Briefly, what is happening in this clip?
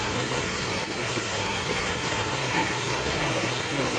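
Loud, steady din of factory machinery with a constant low hum underneath, unchanging throughout.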